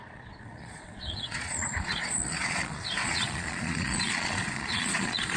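Two-wheeled kick scooter rolling along a paved footpath: a rough rolling noise with many small clicks and rattles that starts about a second in and grows louder as it comes closer. Faint bird chirps above it.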